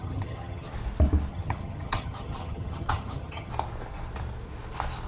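Utility knife blade scraping and catching against a sneaker's knit upper and sole, with scattered small clicks and a dull thump about a second in.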